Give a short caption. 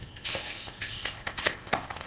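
Hand-winding a water hose onto a lightweight plastic storage reel: irregular clicks and rustling scrapes from the reel turning and the hose sliding into place.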